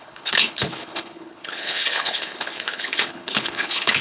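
Tarot cards handled on a marble tabletop: two sharp taps a little after the start, then from about halfway a run of rustling and small clicks as a card is slid across the table. A faint steady hum sits underneath.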